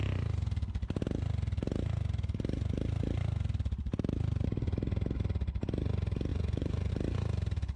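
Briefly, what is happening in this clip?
Royal Enfield Himalayan's 411 cc single-cylinder engine running through a freshly fitted, not yet clamped Akrapovic slip-on silencer, a steady low thump with a string of short throttle blips.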